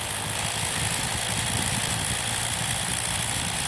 Engine Rev
A very cool revving sound that could be a car, a machine, a chainsaw, or whatever your heart wants it to be!
rev, cool, electric, revving, vehichle, motor, car